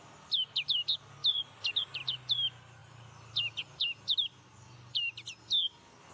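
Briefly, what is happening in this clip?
Young black-capped white-eye singing: short, sharp, high chirps that sweep downward, given in quick clusters of two to four with brief pauses between.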